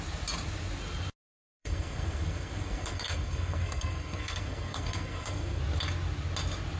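Steel spoon clinking and scraping against the metal pot of a pressure cooker while stirring mutton pieces with spices, in irregular sharp clinks that come thicker in the second half. The sound cuts out briefly about a second in.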